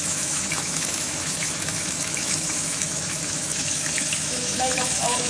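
Whole fish deep-frying in hot oil in a pan: a steady sizzle with many small crackles.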